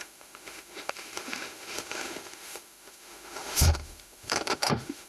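Scattered rustles and light knocks of things being handled and moved, then one heavy thump about three and a half seconds in and a few sharper knocks just after.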